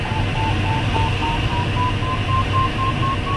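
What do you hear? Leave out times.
Glider variometer beeping steadily over the hiss of cockpit airflow.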